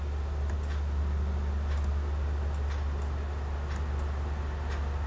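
Computer mouse clicking at irregular intervals, short sharp clicks about one every half second to second, over a steady low electrical hum.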